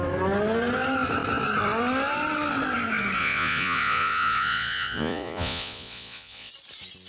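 Car engine revving up and down with tyres squealing as it drifts, then about five and a half seconds in a sudden crash of shattering glass.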